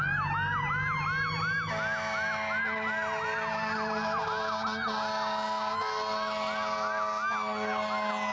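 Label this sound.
fire truck siren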